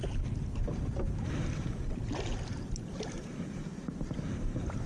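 Hobie kayak moving across the water: steady low wind rumble on the microphone and water along the hull, with a few small scattered knocks and clicks.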